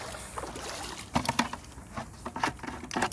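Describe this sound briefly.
Shallow water splashing and sloshing.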